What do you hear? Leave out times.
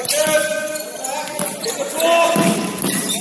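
Futsal ball being kicked and bouncing on a wooden sports-hall floor, a series of sharp knocks, mixed with players' shouts echoing in the large hall.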